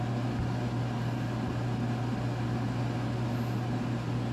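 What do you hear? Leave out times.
A steady low mechanical hum, like a running fan or motor, with a few faint ticks scattered through.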